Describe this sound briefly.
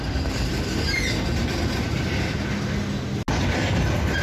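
Freight train cars, covered hoppers and tank cars, rolling past close by, their steel wheels running on the rails with a few brief squeals.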